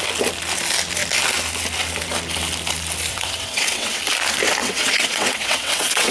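Clear plastic packaging bag crinkling as it is handled, with irregular crackles and a few louder rustles.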